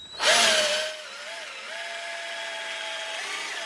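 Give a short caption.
Power drill driving a Forstner bit into hard reclaimed elm to bore a pocket hole by hand.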